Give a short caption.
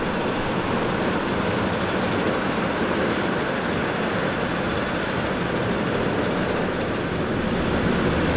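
Steady airport apron noise: aircraft engines and ground vehicles running.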